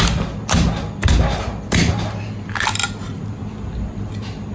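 Heavy cleaver chopping through a fish head into a thick wooden chopping block: four sharp chops about half a second apart, then a lighter knock midway and another chop near the end.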